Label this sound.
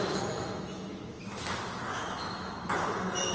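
table tennis ball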